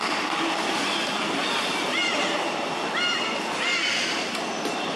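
A macaque giving short, high, rising-and-falling calls, three of them about a second apart, over a steady outdoor hiss.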